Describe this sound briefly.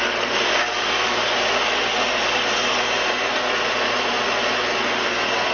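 Steady engine drone of snow-clearing machinery running.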